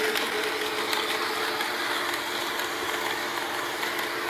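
HO-gauge model electric car running on its Tenshodo power-truck motor bogie: a steady motor whine with wheel and rail noise and faint light clicks.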